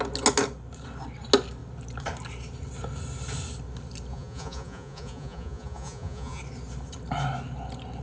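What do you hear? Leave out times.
Eating at the table.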